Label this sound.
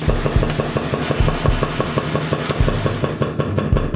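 metal tools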